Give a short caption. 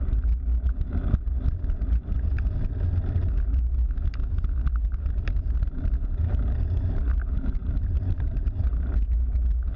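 Wind buffeting the microphone of a camera on a moving bicycle: a steady, loud low rumble, with small clicks and rattles scattered through it.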